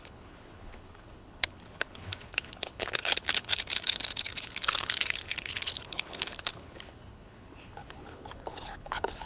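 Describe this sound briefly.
Crinkling, tearing and scraping of a packet being handled, over many small sharp crackles and clicks of a campfire.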